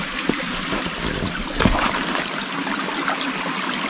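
Small stream running: a steady rush and trickle of flowing water, with one brief sharper sound about two seconds in.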